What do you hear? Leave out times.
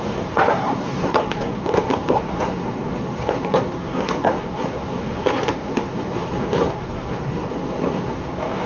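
Handling sounds of gift packing: thin white wrapping rustling and an organza ribbon being drawn around and tied on a clear plastic box. Irregular light clicks and taps run throughout.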